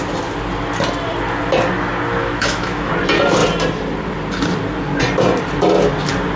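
Kitchen tongs clacking and knocking against an air fryer basket as potato wedges are lifted out: scattered sharp clicks, a quick cluster about three seconds in and the two loudest knocks about five seconds in.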